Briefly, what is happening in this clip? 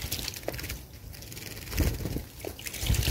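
Small birds splashing as they bathe in shallow water, wings fluttering in it: a run of light splashes.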